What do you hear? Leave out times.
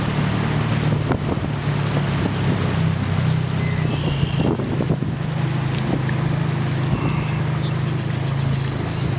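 Boat engine running at a steady drone, heard from on board while cruising.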